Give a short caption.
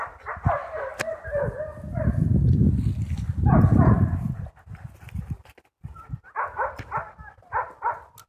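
Harnessed Siberian huskies yipping and whining in rapid high-pitched bursts, the excited cries of sled-type dogs eager to start pulling.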